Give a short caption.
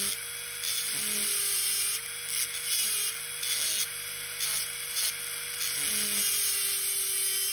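Dental handpiece with a long thin fissure bur cutting dry into a model incisor: a hissing high whine that grows louder and grinds in short stretches each time the bur bites, its pitch sagging under the load, between lighter spinning.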